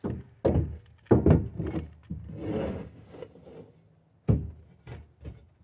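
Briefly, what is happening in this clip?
Shovel scraping leftover feed out through the metal chute of a homemade wooden bulk feed bin, the feed spilling into a plastic bucket. The scraping comes in repeated strokes with a couple of short pauses.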